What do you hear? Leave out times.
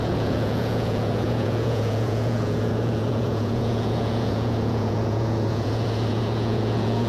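A large farm diesel engine running at a steady, constant speed: a low, even hum with overtones under a haze of mechanical noise.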